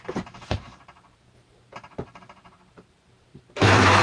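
Siemens EQ.5 espresso machine being tested: a few light clicks as its button is pressed, then near the end its pump starts suddenly and runs loudly with a steady hum and hiss.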